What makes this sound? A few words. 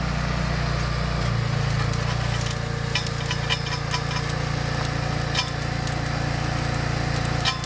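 engine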